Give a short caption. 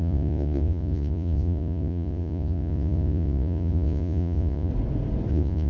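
Steady low engine and road rumble heard from inside a vehicle cabin while driving at town speed, with a few light clicks here and there.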